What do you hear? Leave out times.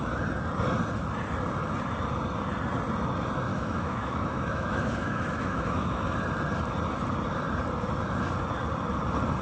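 Handheld gas torch burning at full blast, a loud steady roaring hiss as its flame sears a butter-topped ribeye.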